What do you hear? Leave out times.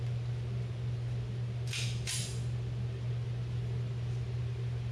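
A few sharp metallic clicks and clacks from a Norinco .45 Commander pistol being handled and readied.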